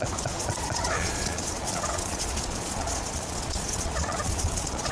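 Indian runner ducks quacking: a quick run of short quacks in the first second, then a few scattered, fainter calls.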